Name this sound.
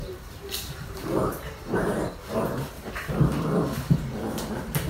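puppy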